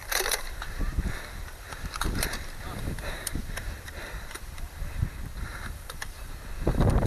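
Sharp clicks and clacks from a Nerf N-Strike Alpha Trooper pump-action blaster being primed and fired, the loudest a pair just under half a second in, a few more spaced out after. Wind rumbles on the microphone underneath and grows louder near the end.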